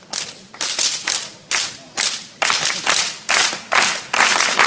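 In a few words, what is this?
whip, crowd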